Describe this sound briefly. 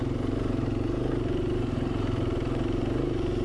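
Adventure motorcycle's engine running steadily while riding, with an even, unbroken note.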